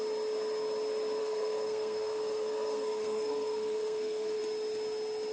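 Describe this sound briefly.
Vacuum cleaner running steadily with a constant motor whine while its hose nozzle sucks at cloth car-seat upholstery; the rush of air shifts as the nozzle moves over the fabric.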